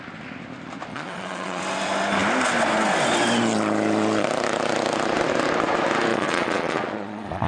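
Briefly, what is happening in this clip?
Rally cars passing at speed, their engines revving up through gear changes; the first is a Mitsubishi Lancer Evolution.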